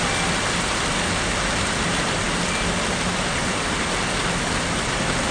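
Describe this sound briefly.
Heavy rain falling on wet pavement.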